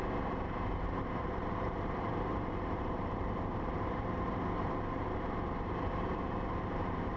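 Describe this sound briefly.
Schweizer 300CB helicopter's four-cylinder Lycoming piston engine and rotors running steadily under power as the helicopter lifts off and climbs, heard from inside the cockpit.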